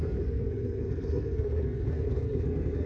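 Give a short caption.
Chopper motorcycle's engine running steadily at low cruising speed, a deep, even exhaust note.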